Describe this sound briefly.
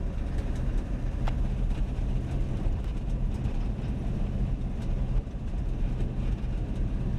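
Ford F-700 dump truck's engine running steadily under way on a gravel road, with tyre and road noise underneath.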